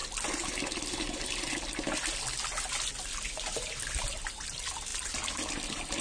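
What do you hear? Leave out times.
Water running from an outdoor tap into a plastic basin, with splashing as hands rinse fish in the water.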